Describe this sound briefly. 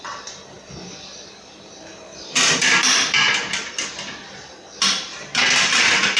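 Paper and cardboard packing rustling and crackling as ceiling fan blades are unwrapped and handled, in irregular bursts, with knocks and clatter as the blades are set down on a glass tabletop.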